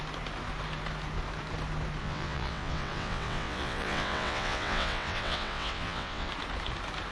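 HO-scale model diesel railcars running past on the track: a steady rattle of metal wheels rolling on rail, with a low hum that stops about halfway. A busier clatter of clicks follows as another train passes on the far track.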